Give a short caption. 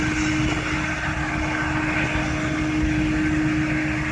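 Diesel locomotives of a loaded coal train heard at a distance, with a steady drone and low rumble.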